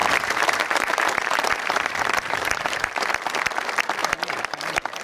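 Crowd applauding: many hands clapping at once, easing a little near the end.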